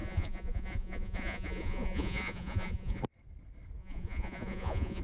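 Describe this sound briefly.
Rumble and rustling on the camera's microphone, with scattered light clicks from the fishing reel, while a hooked fish is being reeled in from a kayak.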